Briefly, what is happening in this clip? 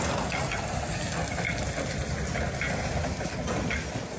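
Cats chewing and smacking wet cat food right at the microphone.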